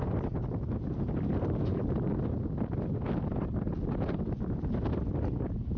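Wind buffeting the microphone: a loud, steady low rumble that flutters with the gusts.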